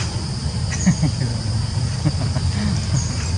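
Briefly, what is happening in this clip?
Insects droning steadily at a high pitch, with shorter chirps on top. There are a few light clicks and knocks.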